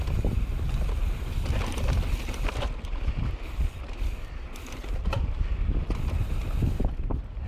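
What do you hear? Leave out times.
Mountain bike, a Knolly Warden Carbon, riding a rough dirt trail: wind buffets the microphone over the steady rumble and rattle of tyres and frame, with many sharp knocks as the bike hits bumps.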